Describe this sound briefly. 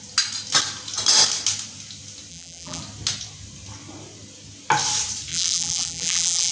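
Cumin seeds sizzling in hot oil in a frying pan, with a spoon and spatula clinking and scraping against the pan.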